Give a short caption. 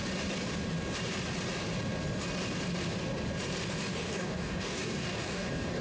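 Freight cars (covered hoppers and boxcars) of a long freight train rolling past.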